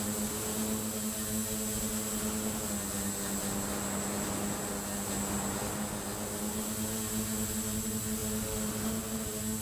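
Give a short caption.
FPV quadcopter's four brushless motors (Multistar 2213-980) spinning 9x4.7 Gemfan props, a steady multi-tone hum with a high whine above it.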